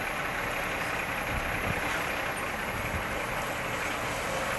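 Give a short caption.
Distant semi tractor's diesel engine running steadily, a low rumble under even background noise.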